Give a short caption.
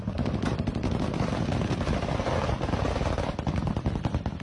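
Automatic gunfire.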